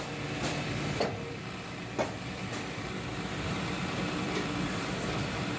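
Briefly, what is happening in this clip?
Guillotine paper cutter running on its newly fitted replacement electric motor, belt-driving the flywheel with a steady mechanical hum. Sharp clicks and knocks come now and then, about half a dozen in all. This is a test of whether the motor can turn the flywheel.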